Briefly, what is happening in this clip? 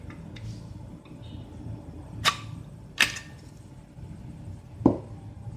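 Sharp metal clicks and a duller knock as the butane canister is unlocked and pulled from a KOVAR portable cassette gas stove and set down.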